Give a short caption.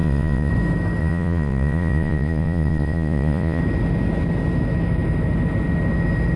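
Helicopter in flight heard from inside the cabin: a loud, steady drone of engine and rotor with a constant high whine over it.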